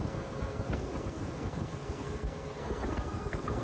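Wind buffeting the microphone aboard a small motorboat under way, over the steady running of the boat's engine.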